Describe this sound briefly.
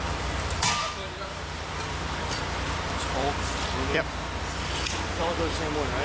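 Scrap metal being unloaded onto a steel platform scale.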